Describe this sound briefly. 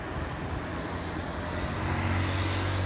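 Jet engine noise from a landing Boeing 777-300ER, whose engines are GE90s, as it touches down and rolls out.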